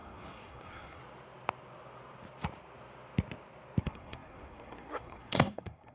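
Handling noise of a phone being picked up and moved: scattered light clicks and rubbing against the microphone, with one louder knock near the end.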